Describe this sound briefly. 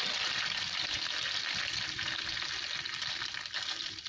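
Egg batter frying in hot oil in a wok.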